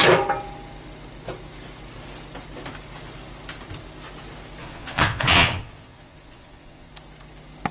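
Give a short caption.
Front-loading washing machine being loaded by hand: a series of knocks against the stainless-steel drum and door, some ringing briefly.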